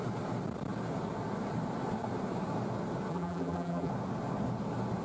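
Porsche Cayenne Turbo's V8 and tyre noise heard from inside the cabin while it drives at a steady speed, an even, unchanging drone.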